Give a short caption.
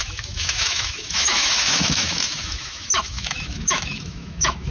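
Branches and leaves rustling as a tiger moves through a tree and drops to the ground.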